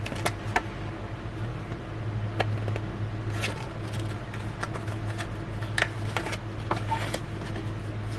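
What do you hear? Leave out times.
Hard plastic clicking and rustling as a SanDisk Extreme USB 3.0 flash drive is handled and worked out of its plastic packaging.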